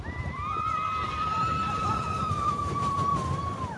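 Several roller coaster riders screaming together in one long held 'whoo', which drops in pitch as it ends, over the low rumble of the mine train running on its track.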